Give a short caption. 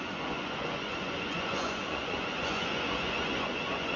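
A Southeastern electric multiple-unit train approaching along the platform, its running noise growing slowly louder, with a steady high whine and a few short high hisses.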